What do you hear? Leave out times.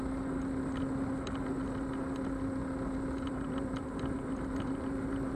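Xiaomi Mijia M365 electric scooter's hub motor whining at cruising speed, one steady tone that creeps slightly higher in pitch, over a constant rumble of tyre and wind noise with scattered small clicks.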